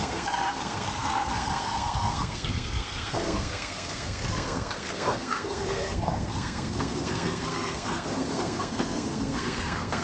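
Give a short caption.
Water jets spraying and splashing over a steady din of fairground noise and distant voices.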